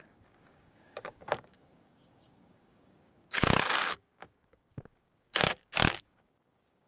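Cordless power driver run in three short bursts, one of about half a second and then two quick ones close together, driving down the steering wheel's centre retaining nut on the column. A few light clicks of handling come before them.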